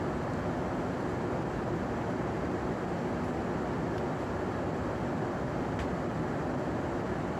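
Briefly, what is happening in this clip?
Steady cabin noise inside a Boeing 747-400's upper deck: a dense, even rush with a faint low hum underneath, unchanging throughout.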